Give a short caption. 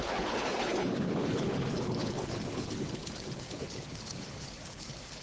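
Thunderstorm.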